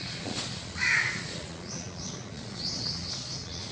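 A marker squeaking on a whiteboard in a series of short strokes as a word is written, through the second half. About a second in there is a brief, louder harsh sound.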